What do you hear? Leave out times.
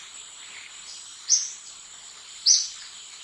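Outdoor nature ambience: a steady high-pitched insect drone.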